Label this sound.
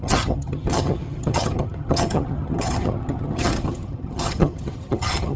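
ratchet wrench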